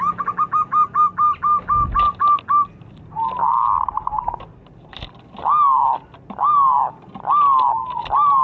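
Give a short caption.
Zebra dove (perkutut) cooing: a quick run of short, even notes, a burry note.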